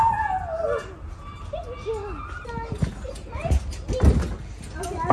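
Young children's high-pitched voices calling and squealing at play, without clear words, with a few dull thumps in the second half.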